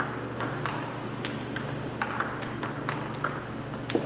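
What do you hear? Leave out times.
Table tennis ball in a steady rally.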